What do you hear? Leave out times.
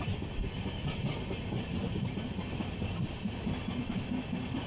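Deccan Queen express train running at speed, heard from its open coach door: a steady rumble of wheels on rails with clickety-clack and sharp clatters over rail joints and points.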